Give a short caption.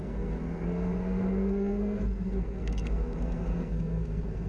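Renault Mégane RS 250's turbocharged 2.0-litre four-cylinder with its catalytic converter removed, heard from inside the cabin while driven hard on track. The engine note rises and falls several times as it accelerates and lifts through corners, over a steady low rumble of road and tyre noise.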